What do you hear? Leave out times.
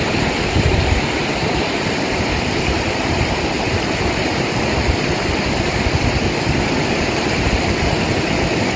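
Steady rushing of a flowing river, an even wash of water noise with no let-up.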